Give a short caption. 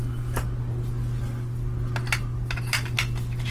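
Light metallic clicks and clinks of small tools being handled while changing a hot soldering iron tip.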